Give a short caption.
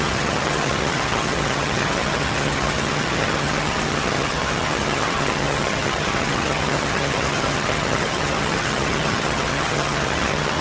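Water rushing steadily: an even, unbroken hiss of flowing water that does not change through the whole stretch.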